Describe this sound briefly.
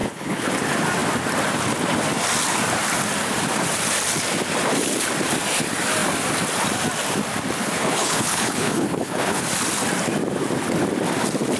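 Strong wind buffeting the microphone in frequent gusts over the rush of choppy, whitecapped sea.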